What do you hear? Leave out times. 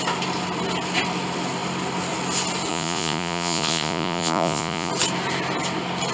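A steady low hum.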